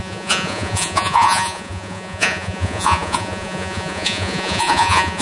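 A spoon scooping thick curd, with a series of irregular clinks and knocks against a steel vessel and a ceramic mug.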